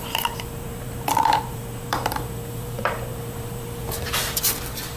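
Light clicks and taps of small metal and plastic parts being handled: the indicator's tip is taken out of its plastic tube and set down on a wooden workbench. There are about half a dozen scattered clicks over a faint steady hum.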